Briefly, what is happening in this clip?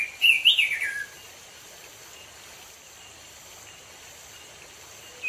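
Red-billed leiothrix (Pekin robin) singing.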